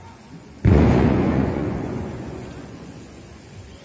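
A Diwali firecracker goes off about a second in with one sudden loud boom. The boom rumbles and fades slowly over the next three seconds.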